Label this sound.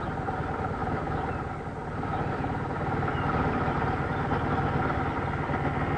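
engine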